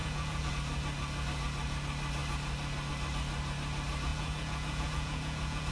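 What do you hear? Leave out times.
Mercedes Sprinter diesel engine being cranked by the starter without catching: a slow, pumping crank of a no-start engine.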